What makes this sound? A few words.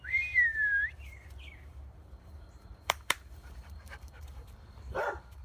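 dog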